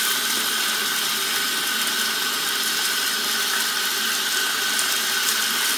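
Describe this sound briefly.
Bathtub faucet running steadily, its stream pouring through a metal mesh strainer into a tub filling with water.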